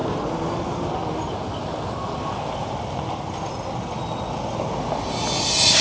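Steady road traffic noise from passing motorcycles, cars and trucks, with a short hiss that swells near the end.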